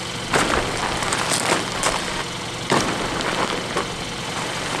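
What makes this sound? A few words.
tent fabric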